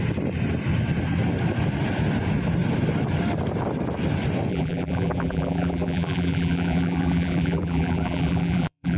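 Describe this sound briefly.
Passenger ship KM Ciremai manoeuvring close in: a steady low rumble of its engines and propellers mixed with the rush of water churned along the hull.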